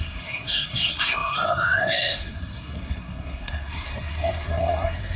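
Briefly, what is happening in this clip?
Birds calling.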